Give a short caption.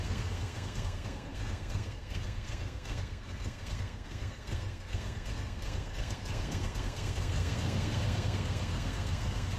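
1982 Ford F-150 engine starting after sitting for about six weeks.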